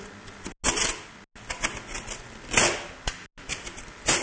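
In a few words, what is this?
hand tool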